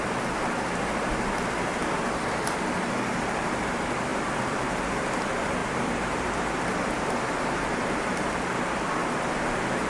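Steady background hiss with a faint low hum: the room tone of a home recording, without speech.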